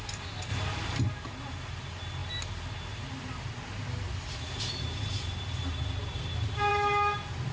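A single loud thump about half a second in, then a vehicle horn sounds for about half a second near the end and once more briefly, over a steady low traffic rumble.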